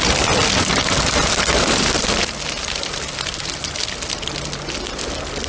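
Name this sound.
fire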